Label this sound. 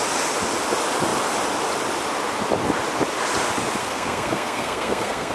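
ocean waves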